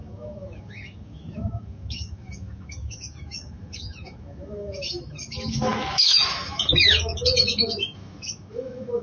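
Aviary birds chirping in short scattered calls, with one loud harsh parrot squawk about six seconds in, followed by a few quick falling calls.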